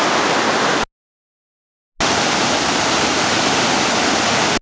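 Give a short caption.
A waterfall cascading over rocks into a pool: a steady rush of falling water.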